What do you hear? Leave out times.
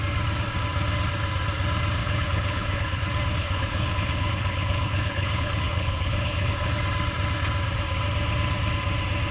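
Motorcycle engine idling steadily while stopped.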